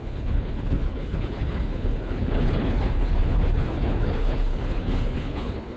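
New York City subway train on the 1 line running between stations, heard from inside the car: a steady low rumble that grows louder around the middle and eases a little toward the end.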